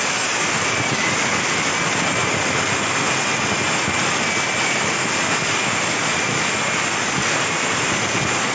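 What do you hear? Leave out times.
Corded electric drill running steadily under load as it bores a concealed-hinge cup hole into plywood, a steady motor whine over the cutting noise.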